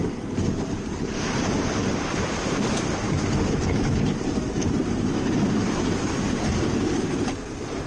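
Plastic kayak hull grinding and scraping over beach shingle as it is moved down to the water, a rough continuous rumble that grows louder about one and a half seconds in and eases off near the end as the boat reaches the water's edge.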